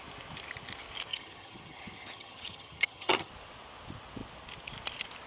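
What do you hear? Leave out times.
Car keys jangling and a flip key clicking in a car door lock.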